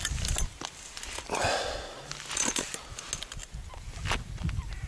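Handling noises from an angler settling down with his fishing rod and gear: a cluster of sharp clicks and knocks at the start and another about two and a half seconds in, over a low uneven rumble.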